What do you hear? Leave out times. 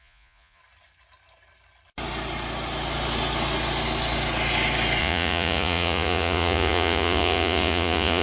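Water trickling faintly into the blade-lube tank.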